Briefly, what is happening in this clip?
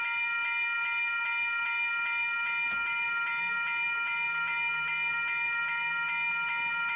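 Level-crossing warning bells, the old Griswold mechanical bells, ringing continuously with rapid, even hammer strokes.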